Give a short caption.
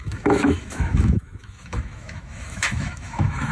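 Knocks and shuffling on a wooden deck.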